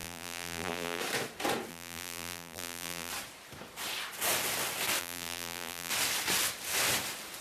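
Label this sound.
broom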